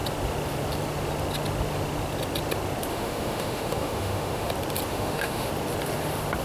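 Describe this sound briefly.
Knife whittling a wooden pot hook: faint scraping of the blade on the wood.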